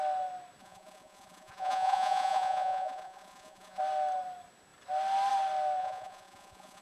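Vintage TYCO model-railroad steam locomotive whistle, blown by a replacement CD-player can motor, sounding in separate blasts at each button press. Each blast is a steady two-note whistle with an airy hiss. The first blast ends about half a second in, then come a long, a short and a long blast, and another starts near the end. It runs with no vibrating noise, the sign of a successful motor upgrade.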